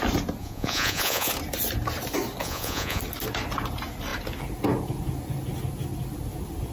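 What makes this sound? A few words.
book pages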